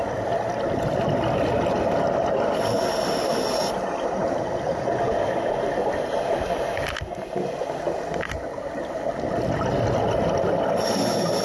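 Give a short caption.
Scuba regulator breathing heard through an underwater camera housing.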